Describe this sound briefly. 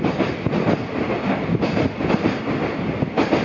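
Container freight wagons rolling past at close range: a continuous rumble of steel wheels on rail, with repeated clacking as the wheels cross rail joints.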